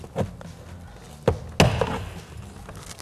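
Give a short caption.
Plastic trim tool prying up a door's power window switch panel. Its plastic clips pop and knock loose in about five sharp clicks.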